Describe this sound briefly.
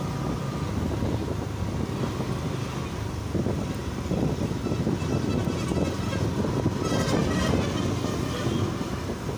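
Motorcycle riding along a rough road: the engine runs steadily under road and traffic noise.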